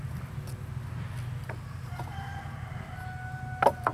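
A rooster crowing once in a long call about halfway through. Near the end come two sharp knocks, the loudest sounds here, from the wooden split rails being worked apart.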